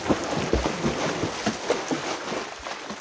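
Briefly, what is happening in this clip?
Splashing of a swimmer's arm strokes and kicks in a river pool: a quick, irregular run of short splashes, with wind rumbling on the microphone.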